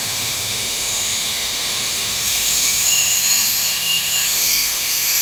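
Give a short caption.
TIG (argon) welding arc burning steadily on a steel pipe: a constant hiss with a low electrical hum underneath.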